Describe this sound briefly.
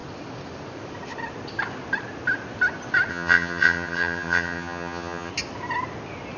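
Wild turkey yelping: a loose group of about six sharp yelps.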